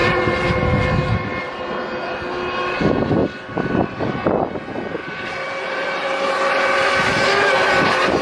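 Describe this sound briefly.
Internal-combustion model racing boat's engine running flat out, a steady high-pitched buzz as the boat speeds across the water.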